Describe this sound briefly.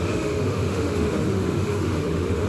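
A pack of figure-8 race cars with their engines running hard on track, many engines blending into one continuous loud drone. Its pitch wavers up and down as cars accelerate, lift and pass.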